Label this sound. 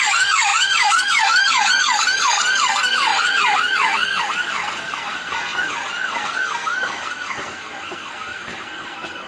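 siren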